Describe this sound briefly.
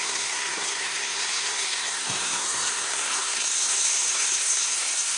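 Cordless Milwaukee rotary hammer running steadily under load, its core bit grinding a hole through a stucco and masonry wall.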